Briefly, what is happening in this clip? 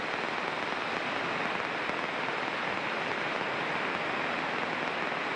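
Steady, even hiss of static on the aircraft radio audio feed, from radio interference.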